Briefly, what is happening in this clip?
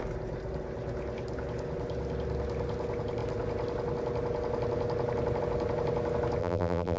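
Electrolux LM13Q top-load washing machine running with its basket spinning.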